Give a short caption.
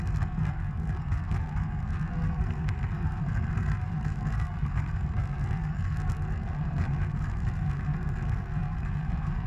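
Steady low rumble of road travel through a road tunnel: wind and road noise on the camera's microphone, unchanging throughout.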